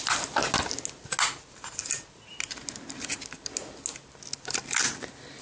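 Handling noise: scattered soft clicks, scrapes and rustles of fingers fumbling with a small plastic action camera and a micro SD card as the card is pushed into its slot, with sharper clicks about one and a half seconds in and about five seconds in.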